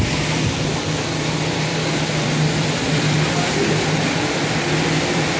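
Industrial washing machine for plastic flakes running with a steady hum.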